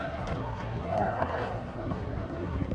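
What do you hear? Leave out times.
Distant shouts and calls from players and spectators at an outdoor basketball game, over a steady outdoor crowd hubbub, with a few sharp knocks.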